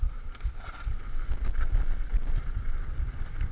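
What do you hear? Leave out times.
Mountain bike descending a rough gravel trail: steady wind rumble on the body-mounted action camera's microphone, with the rattle and knocks of tyres and bike frame over loose ground.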